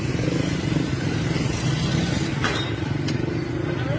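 Steady street noise of motor vehicle engines and traffic rumble, with two short sharp cracks in the second half.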